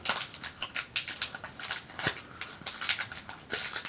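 Foil wrapper of a Magic: The Gathering booster pack crinkling and tearing as it is pulled open by hand, a faint run of small irregular crackles and clicks.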